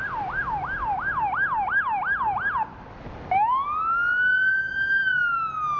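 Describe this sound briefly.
Police emergency sirens.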